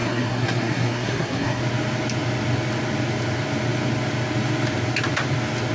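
Steady whirring hum of a hobby spray booth's exhaust fan, with an HO-scale model steam locomotive's motor driving its wheels on a roller stand. A few brief clicks about two and five seconds in.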